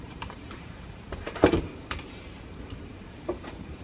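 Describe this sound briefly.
Makeup packages being set down in a drawer: scattered soft taps and clicks.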